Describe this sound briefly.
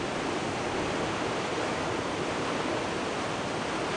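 Heavy storm surf, seas of about 20 feet, breaking and churning against a rocky shore, a continuous, steady wash of noise.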